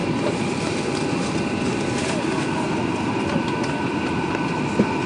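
Steady cabin noise of a parked airliner: the ventilation running with several constant whining tones, over a low murmur of passenger chatter and a few light clicks.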